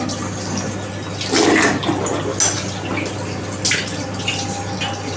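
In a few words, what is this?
water splash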